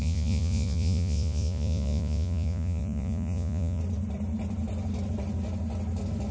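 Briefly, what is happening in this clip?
Supercharged V8 of an IROC Camaro, a large blower standing up through the hood, running at a steady idle with a deep drone as the car creeps away.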